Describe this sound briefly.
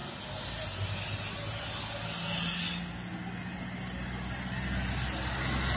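Diesel engine of a box truck labouring up a hill, a steady low drone that grows louder as the truck nears and passes close.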